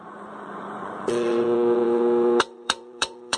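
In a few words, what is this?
scroll compressor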